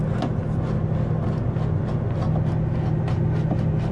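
A steady low mechanical hum, like an engine running nearby, with a few light clicks and knocks from the toilet's flush mechanism being handled.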